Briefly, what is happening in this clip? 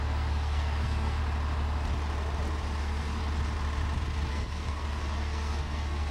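Heavy vehicle engine idling steadily, a continuous low drone.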